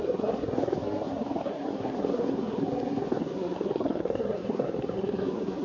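A motor engine running steadily with a fast, even pulse, cutting in abruptly at the start.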